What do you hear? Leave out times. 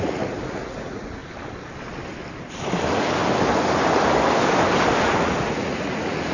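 Ocean surf.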